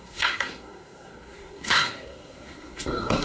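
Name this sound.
spatula stirring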